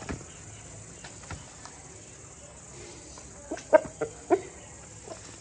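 Crickets chirping, a steady high trill, with a few short sharp taps about three and a half seconds in.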